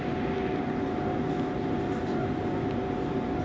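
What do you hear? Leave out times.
Steady hum inside an R188 New York City subway car as the train creeps along slowly, with a low rumble and a constant, unchanging tone.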